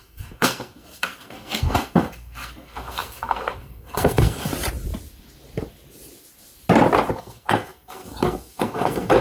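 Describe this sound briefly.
Hands rummaging through cluttered drawers and boxes: plastic wrappers and bags crinkling in irregular rustles, with scattered knocks as objects are moved about, and a few short pauses.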